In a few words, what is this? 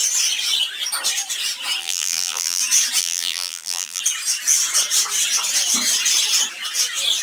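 birds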